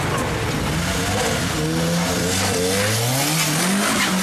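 Mk3 Ford Fiesta's engine revving hard as the car accelerates away, its pitch climbing steadily over a couple of seconds.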